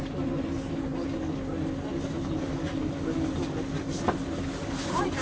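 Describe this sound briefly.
LAZ-695N bus's ZIL V8 petrol engine running as the bus pulls up at a stop and idles steadily.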